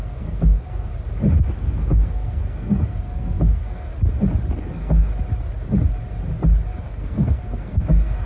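Wind and rain buffeting a car, heard from inside the cabin: a steady low rumble with irregular low thumps about once or twice a second. A windshield wiper sweeps near the end.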